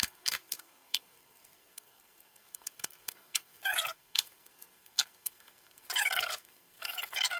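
Scattered metal clicks and clinks of a wrench and small steel gears as the nut is undone and the reversing gears on an Atlas Craftsman lathe headstock are worked off their shouldered bolts, with two longer runs of clicking about three and a half and six seconds in.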